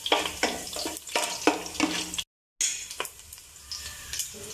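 A wooden spatula stirring whole spices in a pot: a run of short scraping strokes against the pan, then quieter after a short break.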